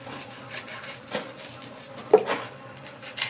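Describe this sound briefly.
Okra pods being cut with a knife by hand over a plastic bowl of water, the pieces dropping in with irregular small splashes.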